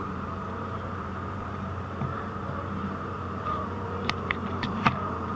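A ferry's engines and machinery keep up a steady, low humming drone on the passenger deck. A few short sharp clicks or knocks fall close together about three and a half to four and a half seconds in.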